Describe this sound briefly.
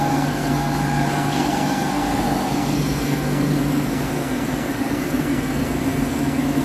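Hankook PROTEC-9NC CNC lathe running with its spindle turning a long stainless steel roll: a steady machine hum with a fainter, higher whine.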